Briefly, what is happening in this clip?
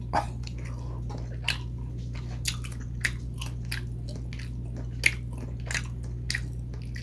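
Mouth chewing a bite of beef sirloin topped with cheese.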